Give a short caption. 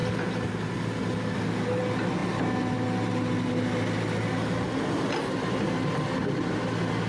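Electric drive motors and gearboxes of a Huina RC excavator whining steadily as it works its boom and bucket and moves on its tracks, the whine dropping out and returning as the functions start and stop. There are a couple of sharp clicks.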